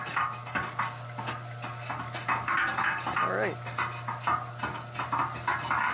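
Montgomery Ward cement mixer running empty on its new half-horsepower Marathon electric motor. A steady motor hum sits under constant, irregular rattling and clanking from the turning drum and its drive. The motor has a little vibration, which the owner takes to be normal.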